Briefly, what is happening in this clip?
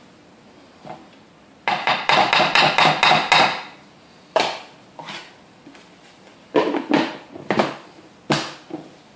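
A metal spoon knocking against the rim of a bowl to shake off butter spread.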